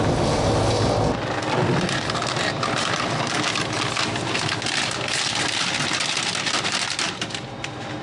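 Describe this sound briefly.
Water running, with many small clicks throughout.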